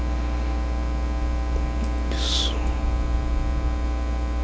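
Steady electrical mains hum with a stack of overtones, with a brief hiss about halfway through.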